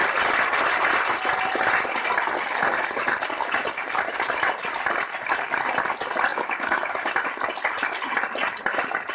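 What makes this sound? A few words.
applause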